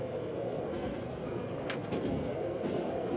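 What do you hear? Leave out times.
Diesel train running at speed, heard from the driver's cab: a steady engine and running drone.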